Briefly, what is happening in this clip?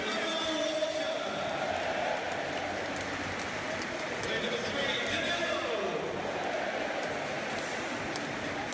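Large football-stadium crowd: thousands of voices singing and shouting together at a steady, loud level.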